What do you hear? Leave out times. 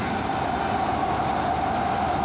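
Los Angeles Metro C Line light-rail car heard from inside while running at speed.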